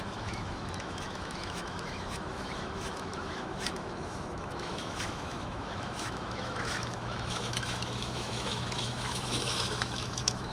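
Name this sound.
boat engine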